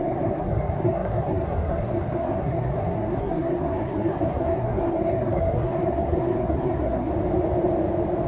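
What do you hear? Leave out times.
Steady low rumble with a steady drone at two pitches over it, unchanging in level; a few faint ticks.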